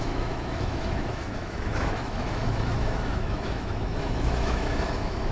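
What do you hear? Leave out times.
Yezdi Adventure's 334 cc single-cylinder engine running under way as the motorcycle rides over a rough, potholed dirt track. It is a steady, dense rumble heard from the rider's seat, with no clear pitch changes.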